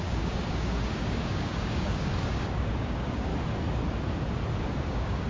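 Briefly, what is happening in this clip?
Steady rushing of a fast river and waterfall, white water pouring over rocks close to the microphone.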